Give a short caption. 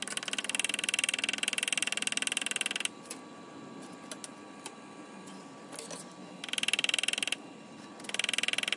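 Rapid tapping of a small pointed body hammer, a reground cobbler's hammer, on a stainless steel drip rail molding backed by a bench vise, knocking out small dings.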